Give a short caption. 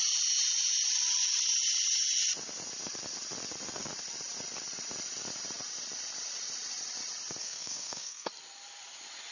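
Angle grinder with a diamond blade cutting porcelain tile.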